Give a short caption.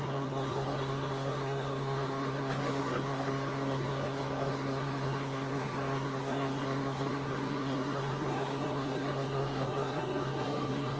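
Robinson R44 helicopter in flight, heard from inside the cabin: the steady drone of its six-cylinder piston engine and rotors, with a constant low hum under a wide wash of air noise.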